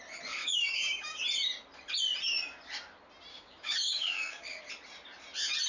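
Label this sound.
songbird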